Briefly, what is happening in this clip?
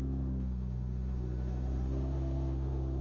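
Fifth-generation Chevrolet Camaro with its muffler deleted, idling steadily just after starting, heard close to the open exhaust pipes. The exhaust note is loud and deep.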